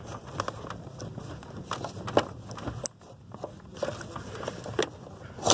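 Scattered clicks and rustles of a gloved hand working a brake light switch and its wiring loose under a car's dashboard, with a sharper click near the end.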